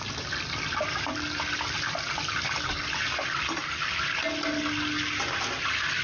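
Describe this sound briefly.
Hot oil sizzling in a frying pan as food fries.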